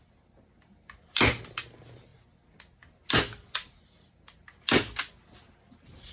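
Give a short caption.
Manual staple gun driving staples through a beaver pelt into a plywood board.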